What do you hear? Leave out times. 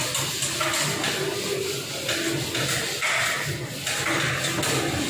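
A cloth wiping a chalkboard.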